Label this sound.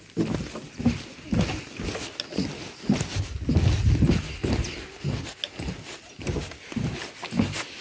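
footsteps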